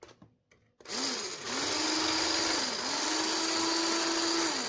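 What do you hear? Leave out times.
Maxwell stick blender with a whisk attachment beating raw eggs in a plastic bowl.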